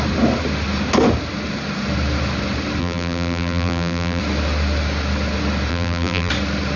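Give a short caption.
ASUS X543UA laptop's cooling fan running with a steady drone, the noise the owner likens to a jet engine.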